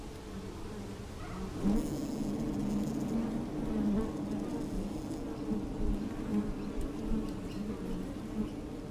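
Wild honeybee colony buzzing at its entrance in a hollow tree trunk: a steady hum of many bees, a little louder from about one and a half seconds in.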